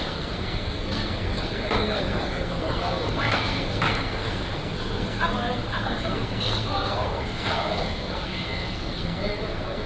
文華市場, Tainan City - Walking in the market
Walking in the market, Traffic sound
South District, Tainan City, Taiwan